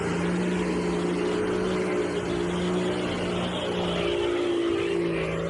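Off-road SUV on oversized mud tyres driving through deep mud, its engine running steadily under load, with a slight change in pitch about two-thirds of the way through.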